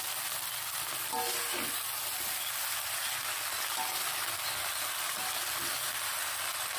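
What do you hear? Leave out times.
Shallots, garlic and chilies sizzling in hot oil in a wok, stirred with a metal spatula that clicks and scrapes against the pan.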